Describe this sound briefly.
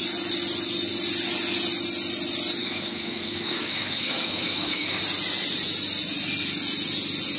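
CNC plasma cutter torch cutting steel plate, a steady loud hiss.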